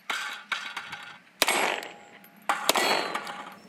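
Rifle or pistol shots fired at steel range targets, about five in all, each hit followed by the metallic ring of the struck steel plate dying away.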